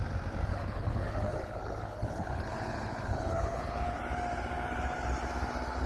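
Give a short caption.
Mahindra Novo 655 4WD tractor's diesel engine running with a steady low drone.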